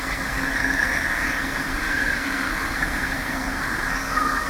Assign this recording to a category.
Soundscapes > Nature